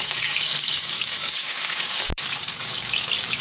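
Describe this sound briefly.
Turmeric-coated fish pieces frying in hot oil in a kadai: a steady, loud sizzle that starts as the fish goes into the oil.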